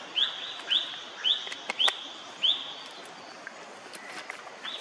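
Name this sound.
bird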